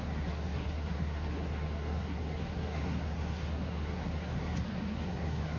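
JR Hokkaido KiHa 183 series 5200 diesel railcar running at speed, heard from inside the front of the car: a steady low engine drone under even wheel-and-rail noise.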